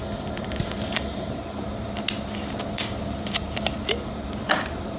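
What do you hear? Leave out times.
A small Jack Daniel's glass bottle and its plastic screw cap being handled and twisted open.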